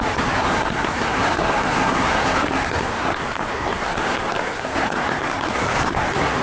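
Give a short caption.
Steady rain: an even hiss with many small, sharp taps of drops.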